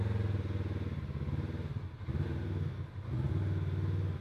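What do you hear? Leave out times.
Side-by-side UTV engine running, throttle repeatedly rising and easing off as the machine is driven down off a trailer.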